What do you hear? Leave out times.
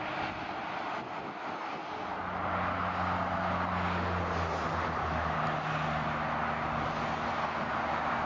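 Motorway traffic passing below, mostly lorries with some cars.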